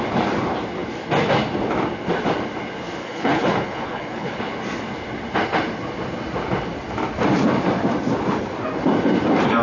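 Rolling noise of a train heard from inside the passenger car: a steady rumble with a loud clickety-clack as the wheels pass rail joints, about every two seconds.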